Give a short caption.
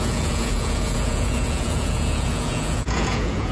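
Diesel engines of a Komatsu excavator working a hydraulic breaker and of heavy trucks, running steadily.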